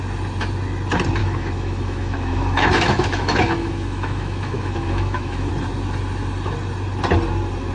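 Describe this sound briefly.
JCB 3DX backhoe loader's diesel engine running steadily under load as the backhoe arm works, with scattered sharp knocks and clanks from the bucket and boom.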